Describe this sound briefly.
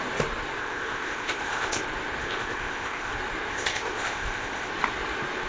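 Cardboard box and bubble-wrapped plastic handled by gloved hands as a packed item is slid out: a few short crinkles and taps.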